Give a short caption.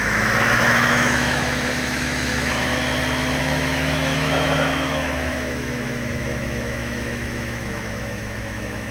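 Ultralight trike's engine and pusher propeller running as the trike taxis on grass.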